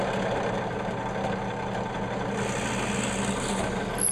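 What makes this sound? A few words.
drill press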